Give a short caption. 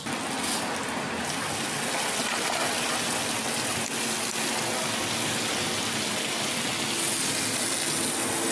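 Steady rush of running water, with faint voices murmuring underneath.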